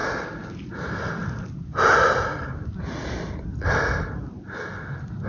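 A mountain biker breathing hard and rhythmically, a breath roughly every second, with a low rumble underneath.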